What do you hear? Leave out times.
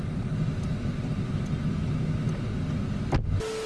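Car running, a steady engine and road rumble heard inside the cabin.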